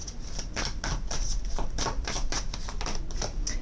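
A deck of tarot cards being shuffled by hand: a quick, irregular patter of card slaps and riffles, about five or six a second.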